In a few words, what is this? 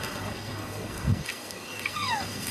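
animal calls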